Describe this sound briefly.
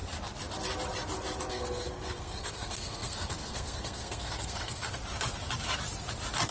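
Rigid foam insulation board rubbing and scraping as pieces are handled and fitted into a metal bed frame.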